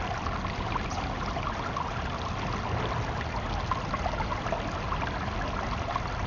龍泉溪, Changhua City - Small streams
Small streams, Traffic sound
Zoom H2n MS+XY
Changhua City, Changhua County, Taiwan, 15 February